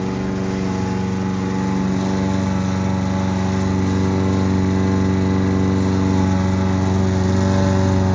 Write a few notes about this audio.
recorded june 30th, 2008. project: "hasenbrot - a private sound diary"